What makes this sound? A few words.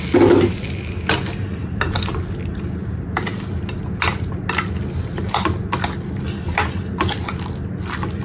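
sizzling oil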